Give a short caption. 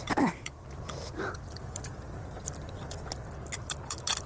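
A person chewing and slurping spicy ramen noodles, heard close on a clip-on microphone, with scattered wet mouth clicks and smacks in small clusters.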